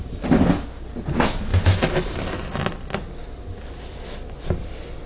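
Metal measuring cup scooping and scraping through granulated sugar in a plastic storage bin: several short, irregular gritty scrapes and rustles.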